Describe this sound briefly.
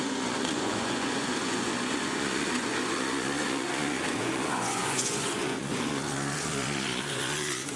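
Several 650 cc crosskart engines running hard together, their pitches rising and falling as they rev and change gear.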